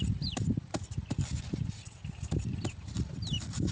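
Machete blade chopping and scraping into hard, dry soil, cutting a narrow trench: a run of irregular dull knocks and scrapes with a few sharp clicks.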